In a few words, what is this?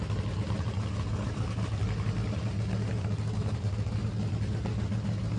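car engine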